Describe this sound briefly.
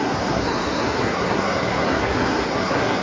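Steady rush of the Bhagirathi, a fast mountain river running over boulders and shallow rapids.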